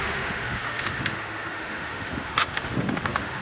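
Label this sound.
vehicle engine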